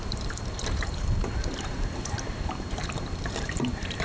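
Water trickling from a plastic watering can's spout onto a puppy's head and dripping into a metal bowl below: scattered small drips and splashes over a low rumble.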